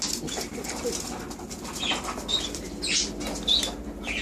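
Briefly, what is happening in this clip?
A few short rustles and scrapes of a hand picking chunks of dog food from plates on a table, with small dogs moving about.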